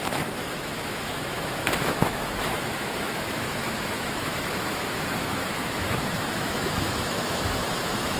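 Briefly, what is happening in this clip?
Mountain stream rushing over snow-covered boulders, a steady even rush.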